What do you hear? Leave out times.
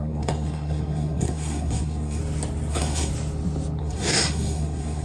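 Handling of a boxed iPad and a cardboard shipping box.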